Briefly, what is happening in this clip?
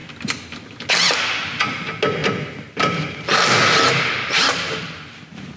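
Cordless Hercules impact driver run in four or five short bursts on a brake wheel-cylinder bolt, each starting suddenly and dying away, with small metal clicks between.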